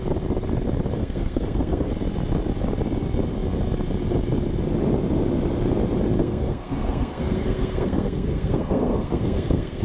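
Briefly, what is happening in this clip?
Wind rushing over the microphone, with a BMW S1000RR's inline-four engine holding a steady drone underneath while cruising at highway speed.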